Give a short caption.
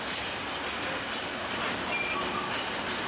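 Freight train wagons rolling past.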